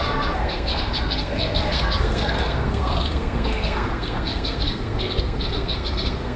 XinLu Park, Taipei City - Park entrance
Birds singing, The woman's voice chat, Traffic Sound, Dogs barking
Sony PCM D50+ Soundman OKM II
Taipei City, Taiwan, 27 April 2014